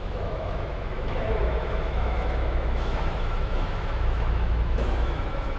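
Low, steady background noise with a low hum, which grows stronger twice.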